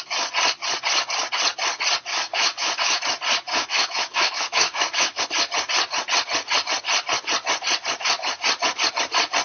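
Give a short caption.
Hand drill friction fire: a goldenrod spindle spun back and forth between the palms, grinding into the notch of a western red cedar hearth board in a fast rhythmic wood-on-wood rubbing.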